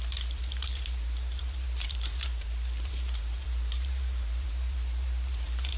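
Scattered short crinkles and crackles of a paper McDonald's Shaka Shaka fries bag being handled and eaten from, over a steady low hum.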